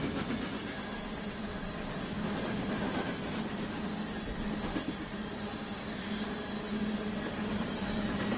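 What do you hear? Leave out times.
Freight train of BNSF covered hopper cars rolling past close by: a steady rumble of steel wheels on rail, with a rhythmic clickety-clack as the wheel sets cross rail joints and slow swells in loudness as each car goes by.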